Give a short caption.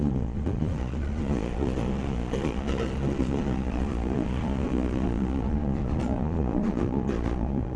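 Running noise heard inside the motor car of a JR 209-series electric commuter train under way: a steady low rumble of wheels on rail with a constant hum.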